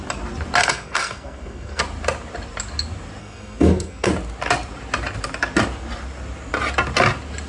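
Plastic base-ten blocks clicking and tapping as they are picked up, knocked together and set down on a table: about a dozen irregular sharp clicks, the loudest about three and a half seconds in.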